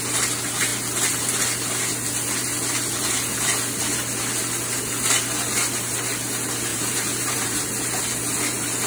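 Steady hiss of steaks sizzling in a very hot cast iron pan.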